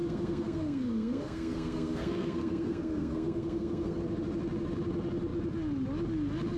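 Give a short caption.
Motorcycle engine held at high, steady revs.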